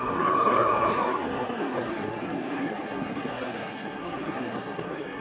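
Electric locomotive hauling passenger coaches passing at speed, a loud rush of wheel and rail noise. It peaks as the locomotive goes by in the first second or two, then runs on steadily as the coaches pass. A thin steady high tone fades out about a second in.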